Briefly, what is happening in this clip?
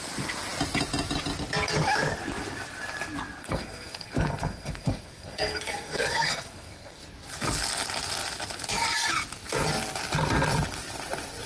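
Metal spatula scraping and turning an omelet in a metal wok, with the egg sizzling in hot oil and the odd clink of the spatula on the pan.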